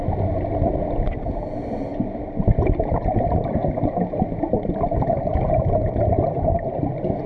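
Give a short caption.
Underwater sound of a swimming pool picked up by a camera in its waterproof housing: a steady, muffled rush of water with a faint low hum.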